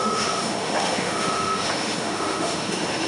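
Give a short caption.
Outdoor ambience.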